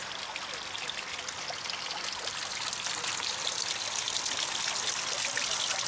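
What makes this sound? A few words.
running water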